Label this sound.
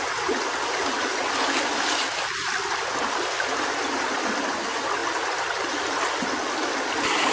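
river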